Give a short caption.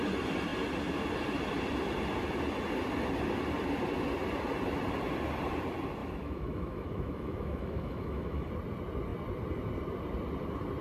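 Bombardier metro train running at the platform: a dense rumble under steady high electric whines, with a thinner motor whine rising in pitch as the train gathers speed.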